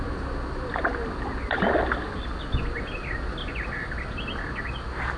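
Small birds chirping in the background over a steady low rumble, with one brief sharp sound about one and a half seconds in.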